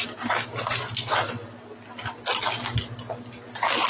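Fabric bag rustling in short, irregular bursts as a hand rummages inside it, over a faint steady hum.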